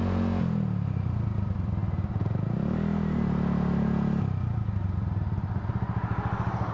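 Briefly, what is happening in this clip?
Yamaha R15 V2's 150 cc single-cylinder engine under way, heard from the rider's seat. The engine note rises and falls several times and holds steady in between.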